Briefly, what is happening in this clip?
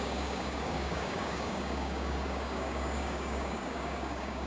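Diesel railcar running through the station.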